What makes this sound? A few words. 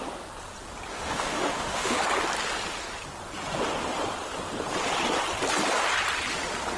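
water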